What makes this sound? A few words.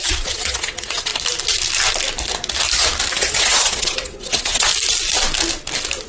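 foil wrapper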